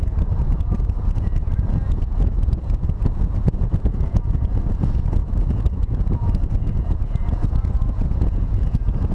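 Wind buffeting the microphone as a BMW 320 convertible drives with its top down, a steady low rumble mixed with road noise from the car.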